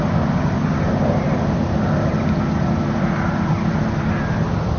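Steady low outdoor rumble with a faint steady hum over it, even throughout.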